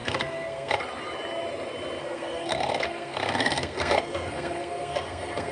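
Electric hand mixer running steadily, its twin beaters whisking cake batter with chopped nuts in a plastic bowl. A few sharper clatters come through, near the start and again around two and a half to three and a half seconds in.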